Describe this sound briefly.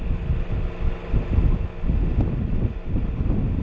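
Motorcycle riding at low town speed, its engine running steadily under heavy wind rumble on the microphone.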